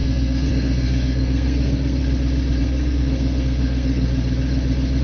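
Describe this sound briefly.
2000 Lincoln LS 3.9L V8 idling steadily, heard at the tailpipe through Flowmaster 40 mufflers with the resonators deleted and replaced by straight pipe.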